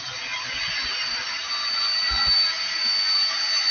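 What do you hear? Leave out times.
Stick vacuum cleaner running with a steady motor whine and air hiss, with scattered knocks as it is moved about.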